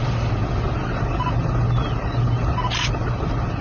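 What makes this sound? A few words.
vehicle engine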